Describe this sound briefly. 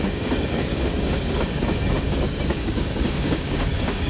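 Freight cars of a CSX train rolling past close by: a steady rumble and clickety-clack of steel wheels over the rail joints, with a faint high wheel squeal.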